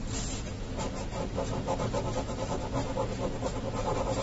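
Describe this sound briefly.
Ballpoint pen scratching back and forth on paper in quick, short repeated strokes while cross-hatching.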